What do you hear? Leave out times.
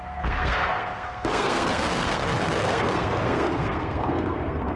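Surface-to-air missile launches.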